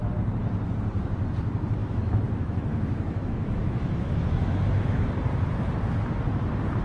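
Steady vehicle noise: a low rumble under an even hiss, with no distinct events.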